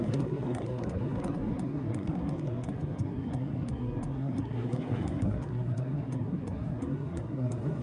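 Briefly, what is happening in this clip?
Steady low rumble of a car being driven, heard from inside the cabin.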